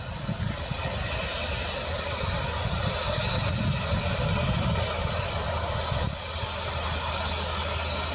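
Jet engines of an Airbus A350 airliner, Rolls-Royce Trent XWB turbofans, running steadily as the aircraft rolls along the ground, heard as an even rushing noise over a low, uneven rumble.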